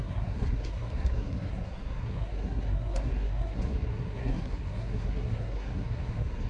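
Steady low rumble of an AC double-decker express train rolling out of a station, heard from inside the coach, with a few faint clicks.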